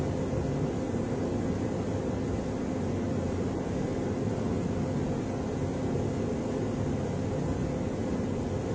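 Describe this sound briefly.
Diesel engine of a Komatsu wheel loader running steadily under work, a constant hum with two brief knocks.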